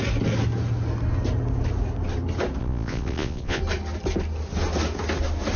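Broom sweeping dry pigeon droppings and grit across a wooden loft floor: uneven scratchy brush strokes with a few sharper knocks against the wall.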